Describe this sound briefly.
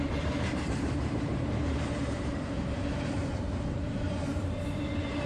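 BNSF double-stack intermodal freight train approaching and passing close by.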